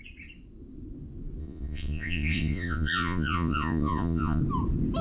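A dog whining in a quick run of short, falling yelps, about four a second, starting about one and a half seconds in after a few faint high chirps.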